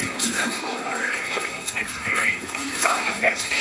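A dog whining in short, high-pitched sounds, with muffled voices in the background.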